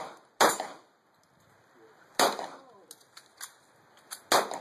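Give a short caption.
Several pistols fired by a line of shooters at once. Sharp shots come in quick overlapping strings.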